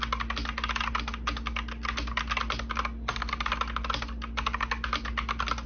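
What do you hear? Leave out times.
Gamakay MK61 hot-swap mechanical keyboard with Gateron yellow optical switches.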